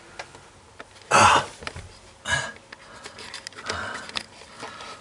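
A man's breathy grunts and exhalations, with rustling and handling noise, from the effort of squeezing into a cramped sink cabinet. Two short breathy bursts stand out, the louder about a second in and another about a second later.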